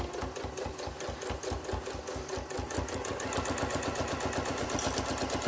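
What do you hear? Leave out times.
Domestic electric sewing machine stitching through several layers of thick quilted fabric, its needle strokes quickening from a slow start to a fast, steady run.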